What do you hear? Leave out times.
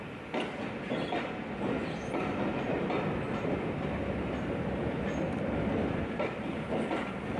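Passenger coaches of a steam-hauled train rolling past below, their wheels clicking over points and rail joints at irregular intervals over a steady rumble.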